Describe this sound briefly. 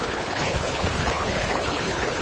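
Steady heavy rain falling on a paved street and roofs, an even hiss throughout.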